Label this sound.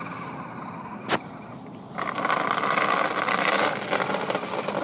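RC truck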